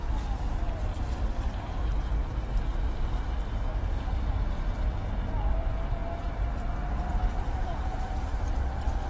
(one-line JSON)
{"title": "Prague, Rohanské nábřeží - rush hour city hum", "date": "2012-10-03 16:40:00", "description": "city hum and sirens heard from within a bamboo bush near the river.\n(SD702, DPA4060)", "latitude": "50.10", "longitude": "14.45", "altitude": "185", "timezone": "Europe/Prague"}